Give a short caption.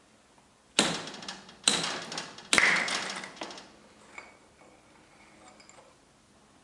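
Honda CB750 front fork being slide-hammered apart.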